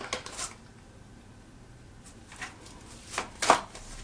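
Tarot cards being shuffled and handled: a few soft flicks in the first second, a quiet stretch, then two louder card flicks near the end.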